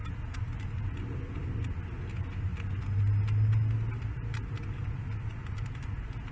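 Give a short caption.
Light, irregular clicks of nest-box gravel as a peregrine falcon pecks at and shifts on the pebbles, swallowing small stones as gastroliths.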